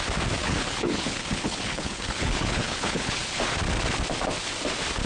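Steady hiss and crackle of an old 16mm film's optical soundtrack, with scattered clicks and a few low thumps.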